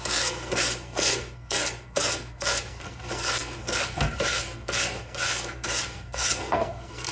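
Sanding block rasping in quick, even downward strokes, a little over two a second, along the edge of a wooden board, trimming off the overhanging decoupage paper, with one dull knock about halfway through.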